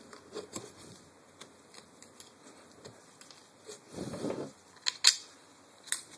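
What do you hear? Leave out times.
A screwdriver scraping and clicking against the plastic body of an airsoft MP7 as it is worked.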